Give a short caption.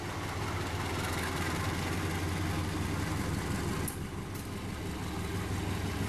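Diesel-electric locomotive pulling slowly into a station.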